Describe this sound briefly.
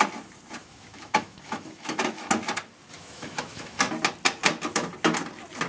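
Irregular clicking, tapping and rattling of hand work inside a Dell OptiPlex 7020's steel case: a Phillips screwdriver turning out the motherboard's mounting screws, with cable connectors being unplugged.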